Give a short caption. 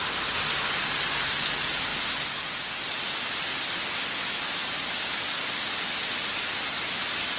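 Steady rain from a rainstorm falling on surfaces, an even hiss with no break.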